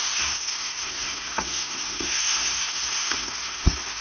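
Chopped onions sizzling in oil and a little water in a metal karahi, stirred with a wooden spatula, with a few light knocks of the spatula against the pan, the sharpest near the end.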